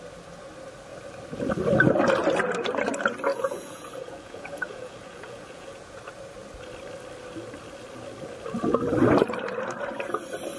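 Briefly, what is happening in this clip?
Scuba diver breathing through a regulator underwater.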